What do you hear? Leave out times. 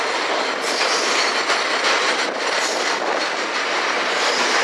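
Container wagons of a freight train rolling past close by: a steady rumble and clatter of wheels on the rails.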